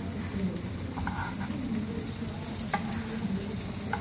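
Chapli kababs frying in oil on a flat griddle over medium flame, a steady sizzle, while they are turned over with a metal spoon. A couple of sharp metallic clinks come about three seconds in and again near the end.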